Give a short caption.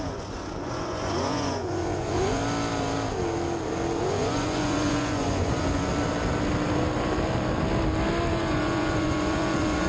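A 410 cubic-inch V8 sprint car engine at racing speed, heard from the cockpit, its note rising and falling as the throttle is lifted and reapplied through the corners.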